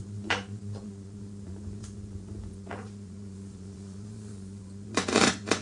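Epiphone Valve Special tube guitar amp humming steadily, with a few faint clicks. About five seconds in comes a burst of loud crackling and popping as a front-panel pot is turned: the fizz-and-crackle fault, which the repairer suspects comes from that pot or its solder connections.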